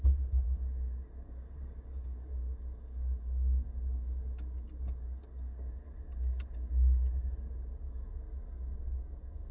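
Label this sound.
car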